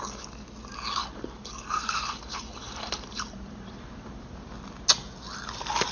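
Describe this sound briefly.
Crushed ice being chewed: irregular sharp crunches and crackles as the ice breaks between the teeth.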